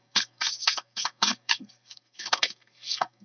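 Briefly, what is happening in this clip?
A tarot deck being shuffled by hand.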